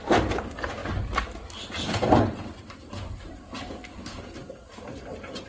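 A few soft knocks and clatters, as of things being handled and set down, the strongest about half a second, a second and a half and two seconds in, then fainter ticks.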